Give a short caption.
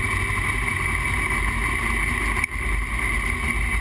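A jet sprint boat's V8 engine running loud and steady, with little change in pitch.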